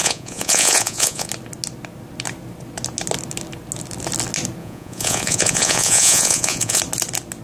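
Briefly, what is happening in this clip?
Plastic foil blind-bag packets crinkling as they are handled and turned over in the hands. A few scattered taps and clicks come first.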